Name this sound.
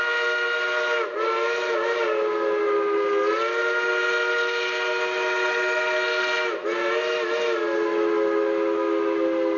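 steam whistle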